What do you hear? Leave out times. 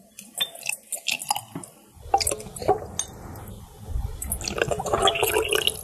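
Vinegar measured out by the spoonful into a stainless steel funnel: liquid dripping and trickling, with light clinks of a metal spoon against a drinking glass and the funnel.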